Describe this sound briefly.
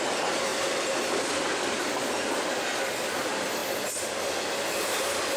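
Double-stack intermodal freight train's container well cars rolling steadily past close by: a continuous rumble and rattle of steel wheels on rail, with a steady whining tone and scattered clicks of wheels over the rail.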